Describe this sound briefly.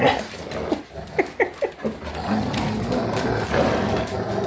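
Dogs tussling over a stuffed denim toy.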